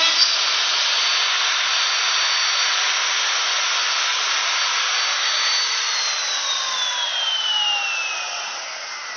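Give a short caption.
DeWalt plunge router on a CNC gantry cutting MDF at a raised speed: a high steady whine over the hiss of the bit chewing through the board.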